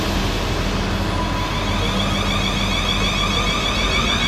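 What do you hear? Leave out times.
South Western Railway multiple-unit passenger train pulling out of the platform: a steady low rumble of the train.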